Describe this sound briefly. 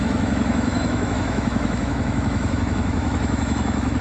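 Chinook tandem-rotor helicopter hovering low over water during a bucket water pickup, its two rotors beating with a loud, fast, even chop.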